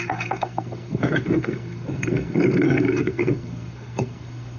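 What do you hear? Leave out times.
Small garden rocks being dropped and poured into frosted glass lampshade planters, rattling and clinking against the glass.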